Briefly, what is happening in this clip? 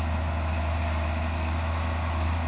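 Heavy diesel engine of earthmoving machinery running steadily under load.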